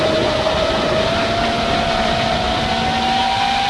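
FPV quadcopter's motors and propellers whining steadily as it flies, recorded on the onboard action camera. The whine sags a little in pitch about half a second in and then climbs slowly, over a rush of wind noise.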